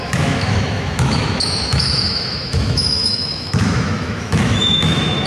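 Game sounds of indoor basketball on a hardwood court: sneakers squeaking in short, high, held tones, and thuds of the ball bouncing and of feet, about once a second.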